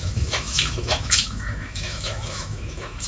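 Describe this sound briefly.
A person chewing food, with many small, irregular clicks from the mouth.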